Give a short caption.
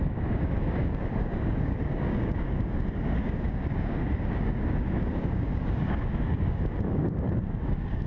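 Wind buffeting the camera microphone on a moving bicycle, with the rolling noise of the tyres on asphalt underneath.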